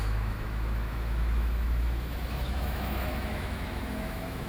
wugu, New Taipei City - Traffic noise
in front of the store, The sound of the store automatic doors, The sound of cars coming and going, Binaural recordings